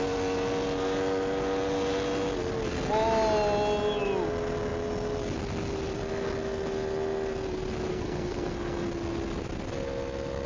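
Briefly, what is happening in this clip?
Sport motorcycle engine running at high, steady revs at highway speed, with wind rushing over the microphone.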